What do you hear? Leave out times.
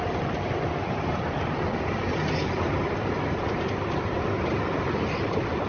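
Steady road and engine noise heard inside the cabin of a moving vehicle, with a few light knocks and rattles.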